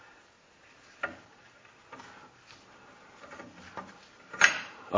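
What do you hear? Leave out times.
Hand wrench working a rusted nut off a rear anti-roll bar drop link: scattered faint metallic clicks and clinks of the tool.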